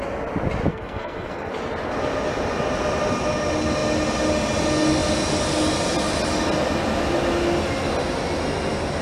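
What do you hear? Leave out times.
Electric passenger trains running along a station platform.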